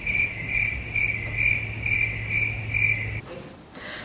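Steady, rhythmic high-pitched chirping, about two chirps a second, that stops suddenly about three and a half seconds in.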